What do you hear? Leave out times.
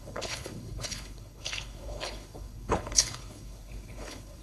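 Close-miked chewing and wet mouth sounds of a person eating soft idli soaked in sambar.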